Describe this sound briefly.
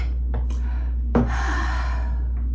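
Two sharp knocks.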